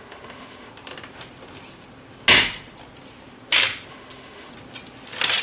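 Plastic clip-on cover plate snapping onto a wall dimmer switch: two sharp snaps about a second apart, then a softer one near the end.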